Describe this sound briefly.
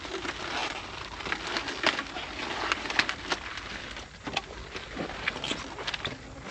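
Collard green leaves being snapped off their stalks and handled: irregular crisp snaps and crackles over leafy rustling.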